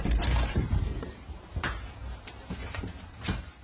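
A door being opened and handled, with a heavy thump and clatter about half a second in, followed by a few scattered footfalls and knocks going down stairs.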